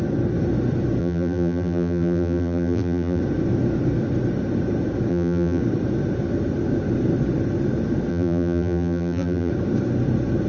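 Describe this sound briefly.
A car being driven, with the steady low rumble of its engine and tyres on the road.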